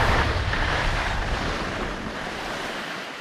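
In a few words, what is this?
skiing wind noise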